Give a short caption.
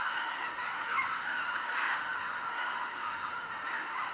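A huge feeding flock of geese and other waterfowl honking continuously, many calls overlapping into one dense chorus.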